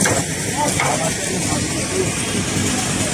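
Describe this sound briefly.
Indistinct firefighters' voices calling over a steady hiss of noise.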